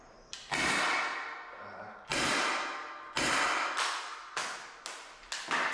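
Rossi Vesta .50 CO2 pistol firing three steel balls: three sharp, loud reports a second or more apart, each with a ringing tail. Then a run of lighter taps that come quicker and quicker.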